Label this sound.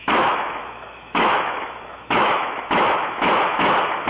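gunshot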